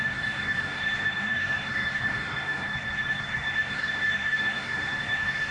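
Steam escaping from the sawmill's steam plant: a loud, steady hiss with a thin, steady high whistling tone in it.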